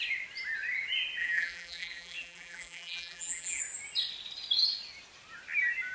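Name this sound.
bird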